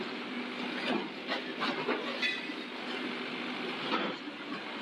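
Mattson ML530 mini tracked skid steer loader running and driving over demolition rubble, its engine running steadily under a rattle of tracks and loose debris, with several sharp clanks.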